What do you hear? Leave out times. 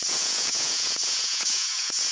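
Handling noise on a phone's microphone: a steady hiss with irregular scratching, rubbing and clicking as a hand covers and rubs against the camera.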